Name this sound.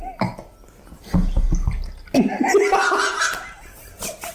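pouring drink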